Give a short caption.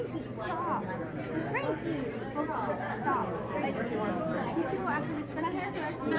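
Indistinct chatter of several people talking at once in a large room, with no single voice standing out.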